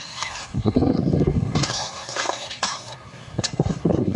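Metal spatula scraping and clinking against an iron kadai while stirring jaggery syrup boiling in the pan, in two spells of about a second each.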